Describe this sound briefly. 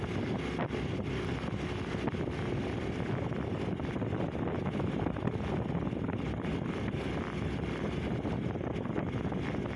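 Motorcycle engine running steadily as it rides along, with wind rumbling on the microphone.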